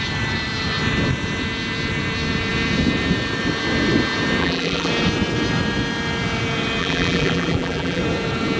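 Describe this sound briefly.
Radio-controlled 550-size NOTAR model helicopter in flight, with no tail rotor: a steady high engine whine whose pitch wavers gently as it flies, over a low rushing rotor noise.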